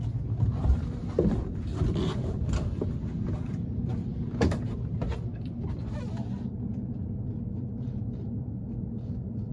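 A steady low mechanical hum of machinery aboard a motor yacht, under scattered knocks and handling noises from a handheld camera being carried through a cabin doorway. There is a sharp click about four seconds in.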